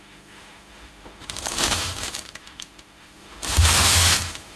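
Clear plastic bag crinkling as it is handled, in two bursts: one about one and a half seconds in and a louder one about three and a half seconds in.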